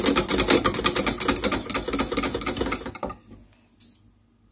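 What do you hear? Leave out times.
Wire whisk beating a hot cornstarch custard in a stainless steel saucepan to melt in butter: a fast, rattling run of metallic clicks as the wires strike the pan.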